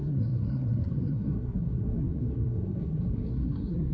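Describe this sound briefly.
Airbus A330-300's Rolls-Royce Trent 772B turbofans at takeoff thrust during the takeoff roll, heard inside the cabin: a loud, steady low rushing noise with rumble from the wheels on the runway and a few faint steady whining tones above it.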